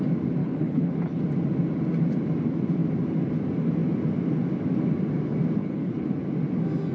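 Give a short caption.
Steady low roar inside the cabin of an Airbus A319 climbing after take-off: jet engine and airflow noise heard from a window seat over the wing.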